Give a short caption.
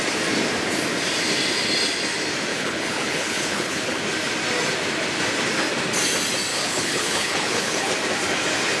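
Loaded coal train's freight cars rolling steadily past, wheels running over the rail joints, with brief high-pitched wheel squeals now and then.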